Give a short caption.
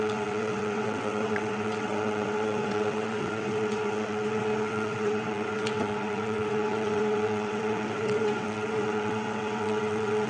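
Steady electrical hum made of several fixed tones that hold unchanged throughout.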